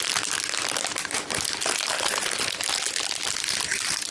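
Sheet of baking paper crinkling as it is unfolded and peeled open from a baked cheesecake cube, a dense run of small crackles.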